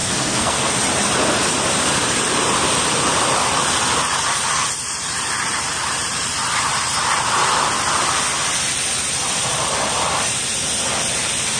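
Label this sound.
pressure washer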